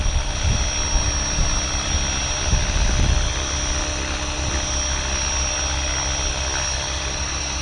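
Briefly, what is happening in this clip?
Align T-Rex 550E electric RC helicopter in flight.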